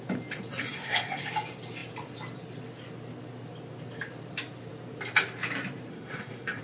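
Apple juice poured from a glass bottle into a drinking glass, with faint splashing and gurgling, busiest in the first couple of seconds. Near the end a few light clicks as the bottle cap is handled.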